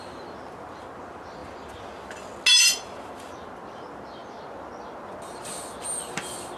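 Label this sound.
birds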